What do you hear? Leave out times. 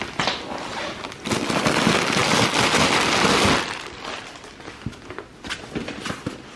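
A backpack's fabric and fittings being handled: fabric rustling and many short clicks and knocks from straps and hardware.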